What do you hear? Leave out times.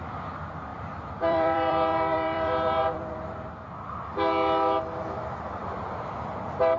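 Air horn of CN 2445, a GE C40-8M diesel locomotive, blown as a grade-crossing warning: three long blasts, a short one.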